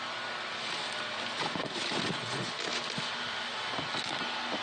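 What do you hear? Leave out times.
Light knocks and rustles of handling among cardboard food boxes and a plastic strip curtain in a freezer truck's cargo box, over a steady hum.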